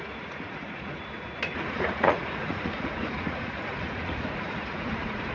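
Oil and masala paste sizzling steadily in a metal kadhai as ground spices are added, with two brief clinks about one and two seconds in.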